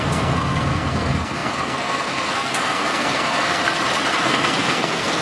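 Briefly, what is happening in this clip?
CC 201 diesel-electric locomotive (GE U18C type) running light at low speed, its diesel engine droning steadily, with a few sharp clicks from the running gear.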